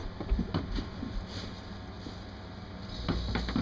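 A few light clicks, then about three seconds in a refrigerator's hermetic compressor starts with a low hum. It is running as it should now that its rotted electrical connector has been replaced.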